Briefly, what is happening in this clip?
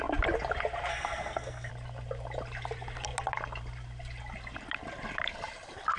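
Pool water heard underwater through a submerged camera: muffled rushing and gurgling with sharp clicks and knocks.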